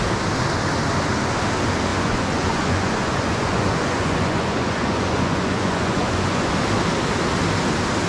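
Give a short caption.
Whitewater rapids rushing in a loud, steady wash of water noise.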